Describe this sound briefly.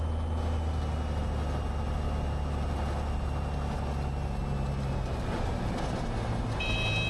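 A Cessna 182's six-cylinder piston engine and propeller running steadily, heard inside the cabin.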